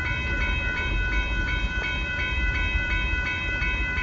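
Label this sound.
crossing bell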